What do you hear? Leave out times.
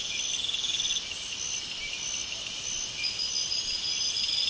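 Night insects chirping and trilling steadily, a high, evenly repeating chorus that shifts abruptly a few times.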